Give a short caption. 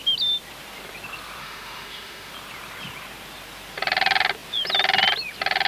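Blue cranes calling in a duet, set off by the sight of a lion.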